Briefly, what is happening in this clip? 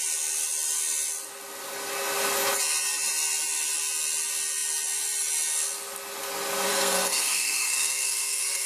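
CNC lathe turning a wooden disk: the spindle runs with a steady whine under the noise of the tool cutting wood.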